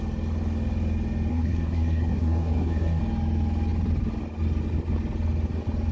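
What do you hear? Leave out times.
A Tanzer 26 sailboat's motor running steadily at low throttle: a constant low hum with a few steady higher tones, pushing the boat against a strong river current.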